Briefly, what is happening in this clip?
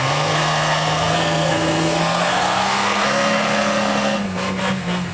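Off-road 4x4 truck engine revving hard and labouring, its pitch rising and falling, as the truck churns through deep mud.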